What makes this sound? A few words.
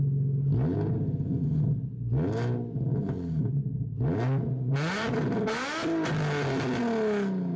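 car engine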